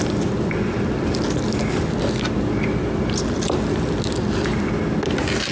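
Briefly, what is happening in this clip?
Knife cutting through a block of feta and tapping on a plastic cutting board: a few scattered clicks.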